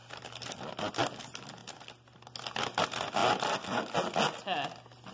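Plastic snack bag crinkling and rustling as it is cut open with a large kitchen knife, in irregular crackles and short bursts.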